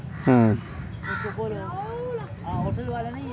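Several people's voices talking in the background, with one short, loud call about half a second in that stands out above them.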